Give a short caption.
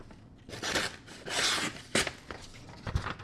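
A folding knife's full-flat-ground Magnacut blade slicing through a sheet of paper: three slicing passes, with a few short sharp ticks between them.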